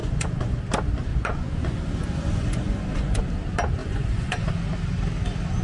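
Outdoor market ambience: a steady low rumble with about nine sharp clicks and knocks scattered through the first five seconds.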